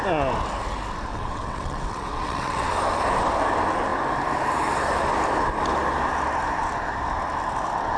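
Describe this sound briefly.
Riding noise from a bicycle picked up by a GoPro action camera.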